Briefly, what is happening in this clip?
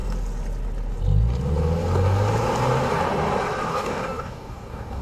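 Ford Mustang GT's V8 engine and exhaust under hard acceleration: several pulls where the engine note climbs in pitch.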